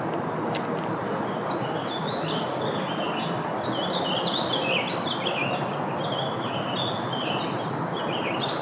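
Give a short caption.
A chorus of songbirds chirping, many short calls overlapping throughout, over a steady hiss of outdoor background noise.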